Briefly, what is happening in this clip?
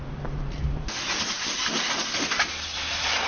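Compressed-air blow gun hissing loudly as it blasts the papery skins off a peeled onion.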